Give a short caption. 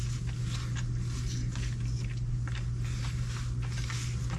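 Plastic fork clicking and scraping against a plastic takeout bowl, with chewing, over a steady low hum.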